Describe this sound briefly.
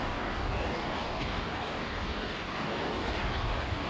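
Sea surf washing in over a shallow, flat beach, with wind buffeting the microphone in a steady low rumble.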